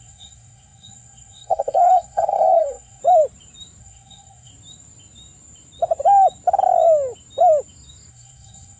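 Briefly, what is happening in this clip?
Spotted dove cooing.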